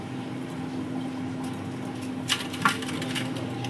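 Knife cutting through raw peeled potatoes and knocking on a steel plate, with a few sharp clicks clustered about two and a half seconds in. A steady low hum runs underneath.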